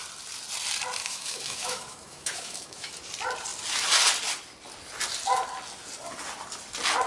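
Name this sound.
rustling leaves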